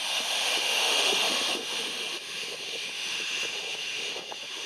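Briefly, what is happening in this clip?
Boeing 787-8's Rolls-Royce Trent 1000 turbofans running as the airliner taxis past, a steady jet rush and whine.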